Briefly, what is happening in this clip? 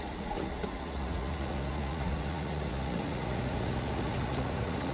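Car engine and road noise heard from inside the cabin.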